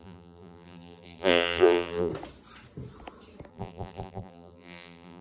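A person coughing once, about a second in, followed around three and a half seconds in by a quick run of about six sharp clicks and pops as cloud slime is pressed down into its tub.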